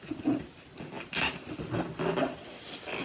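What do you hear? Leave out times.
Latex balloon neck being stretched and knotted by hand: soft rubbery rubbing and handling, with a few sharp clicks of the rubber.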